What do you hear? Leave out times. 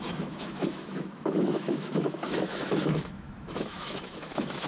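Handling noise: a cardboard box, a styrofoam packing insert and a paper manual being shuffled and packed on a truck tailgate, with irregular rustles, knocks and scrapes.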